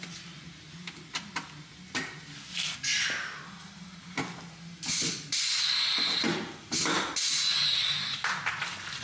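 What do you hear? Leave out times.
Rivet gun setting pop rivets into a plastic rocker panel cover, with sharp clicks and snaps.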